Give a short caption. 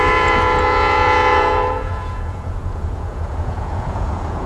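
Diesel freight locomotive's multi-chime air horn sounding three blasts, long, short and long, over the steady low rumble of the approaching train.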